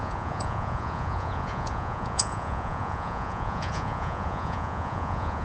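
Rope and a steel carabiner being handled: light scattered clicks and one sharp metallic clink about two seconds in, over a steady low outdoor rumble.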